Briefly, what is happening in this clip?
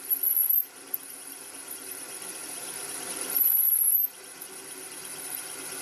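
Clicks and taps from handling a threaded metal part in a lathe chuck.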